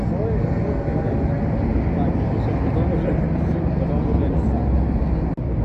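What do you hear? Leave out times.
Road traffic: cars driving past on a city street, a steady rumble of engines and tyres.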